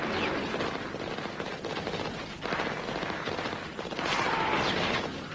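Automatic rifle firing in long rapid bursts, broken by a few brief pauses.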